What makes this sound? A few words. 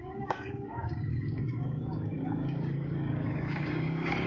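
motorcycle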